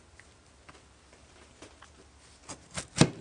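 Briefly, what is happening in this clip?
Irregular knocks and rubbing, scraping handling sounds, with a few sharper knocks scattered through.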